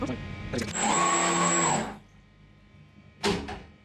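Twin electric propeller motors of a small model boat running under throttle for about a second, with a high whine over the churning of bathwater, then cutting out.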